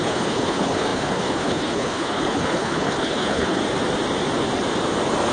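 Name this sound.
rushing water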